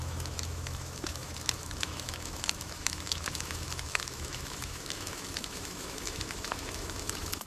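Light rain in a forest: scattered drops ticking and pattering, over a low rumble that eases off about four seconds in.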